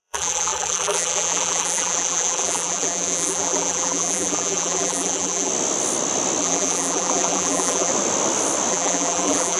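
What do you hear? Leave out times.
White drummer cicada (Arunta perulata) calling: a loud, continuous high-pitched buzz that holds steady without a break.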